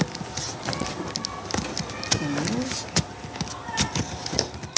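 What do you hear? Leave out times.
Many small clicks and knocks of close handling, with a few brief spoken sounds among them.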